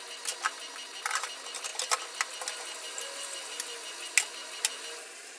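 Washing up at a kitchen sink: tap water running, with scattered sharp clacks and knocks as plastic containers are handled and scrubbed. The water noise drops away about five seconds in, as the tap is turned off.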